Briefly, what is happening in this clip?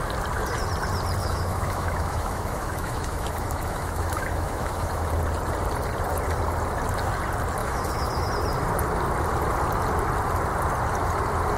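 Eurasian beaver gnawing and chewing on twigs: small crunching clicks over a steady rushing background, like running water.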